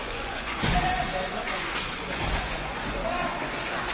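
Ice hockey rink sound during live play: a steady hiss of skates on ice with a few faint knocks of sticks and puck, and faint distant shouts.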